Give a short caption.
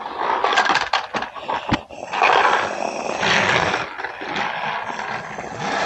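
Plastic toys being handled and scraped about.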